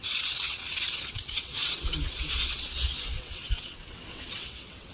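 Slow footsteps crunching and rustling through dry leaves and twigs, with soft thuds as the feet come down in the middle of the stretch.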